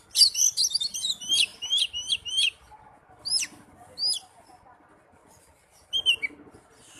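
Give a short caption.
Oriental magpie-robin singing: varied phrases of sliding whistled notes and quick runs of repeated chirps, in bursts with short pauses between them.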